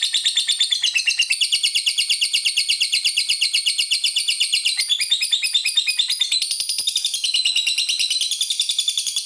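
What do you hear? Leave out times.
Lovebird singing a long, unbroken, very rapid chattering trill ("ngekek panjang"), high-pitched, its pitch swooping up and down in places.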